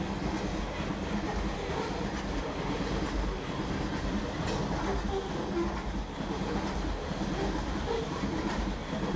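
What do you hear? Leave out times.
Freight train hopper cars rolling past close by: steady, loud wheel-on-rail noise with the clatter of the cars.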